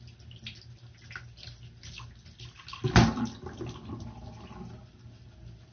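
Tap water running from a bathroom faucet and splashing over makeup brushes held in the stream, as the brush shampoo is rinsed out of the bristles. A single sharp knock about three seconds in.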